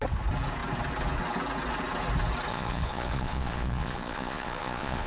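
Massey Ferguson tractor's engine idling with a steady rumble, getting louder and brighter near the end.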